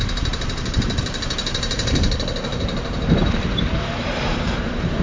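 Town street sound: a low rumble with a fast, even, high-pitched ticking that fades out about two and a half seconds in.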